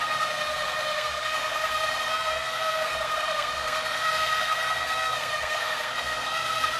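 Electric winch on a Can-Am Outlander ATV winching in under load, hoisting the front of the quad up onto its rear wheels. Its motor gives a steady high whine that cuts off suddenly near the end as the winch stops.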